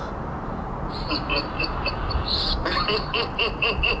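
A man's evil laugh heard through a phone's speaker on a video call: short repeated bursts start about a second in and grow louder near the end.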